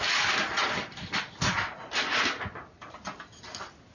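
A plastic paper trimmer being set down on a cutting mat with a sharp clack about one and a half seconds in, amid the rustle and slide of paper and card being lined up under it.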